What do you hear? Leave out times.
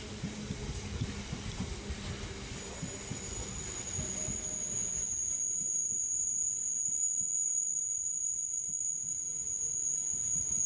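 Biomass hopper wagons of a freight train rolling past with a low rumble and clatter.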